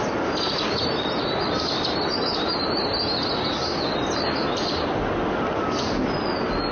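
Small birds chirping and twittering in quick high notes over a steady outdoor rush of background noise.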